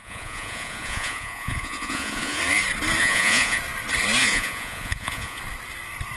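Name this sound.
dirt bike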